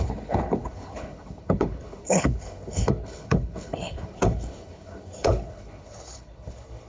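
Beige plastic toolkit access cover in a Mitsubishi Xpander's cargo-area side trim, pressed and tapped back into place by hand: a series of about seven sharp plastic knocks and clip snaps that stop a couple of seconds before the end.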